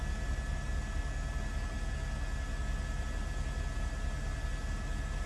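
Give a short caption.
Steady helicopter cabin noise: a low engine and rotor rumble with a few steady whining tones over a constant hiss.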